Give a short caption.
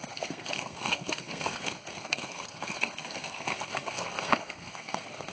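Hooves of a herd of weaned steer calves running past over muddy, trampled ground: many irregular overlapping hoofbeats.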